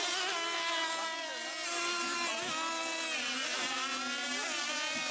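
Several fuel-powered radio-controlled racing boats running flat out together, their small engines making a high buzzing whine. The pitch of each engine rises and dips as the boats race past and turn.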